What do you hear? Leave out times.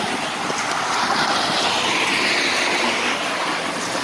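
Outdoor street noise.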